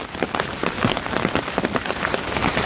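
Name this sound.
rain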